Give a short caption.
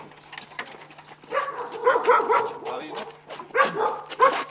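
A dog yipping and barking repeatedly over a steady low hum.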